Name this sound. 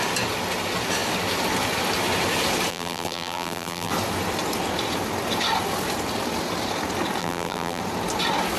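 frying food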